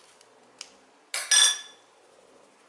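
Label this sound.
sieve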